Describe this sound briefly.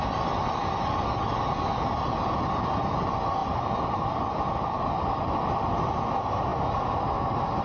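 Steady wind rush on a bike-mounted camera's microphone, mixed with tyre noise on asphalt, as a road bike descends at speed.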